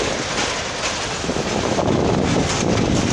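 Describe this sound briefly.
Slow-moving freight train wagons rolling past: a steady rumble and clatter of steel wheels on the rails.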